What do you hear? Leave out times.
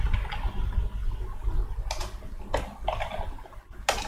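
Typing on a computer keyboard: irregular keystrokes in short runs with brief pauses between them.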